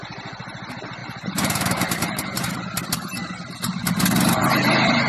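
Riding lawn mower's small engine running with a steady putter, joined about one and a half seconds in by a louder rattling clatter as it moves off.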